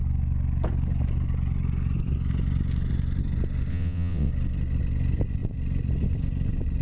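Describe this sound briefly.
Tuned Mitsubishi Lancer Evolution X on E85.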